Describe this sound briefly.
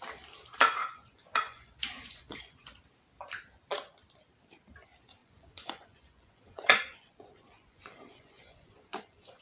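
Metal spoon clinking and scraping against a glass dish of rice: a run of irregular sharp clicks, a few much louder than the rest, with chewing and mouth sounds between them.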